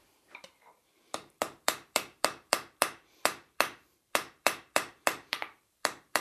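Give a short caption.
Hand forging hammer striking a red-hot steel bar on an anvil. A few scattered blows and lighter taps come first.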